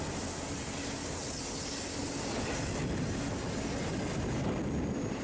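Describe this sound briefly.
Union Pacific freight train of double-stack container cars rolling steadily past, with steel wheels rumbling and clattering on the rails.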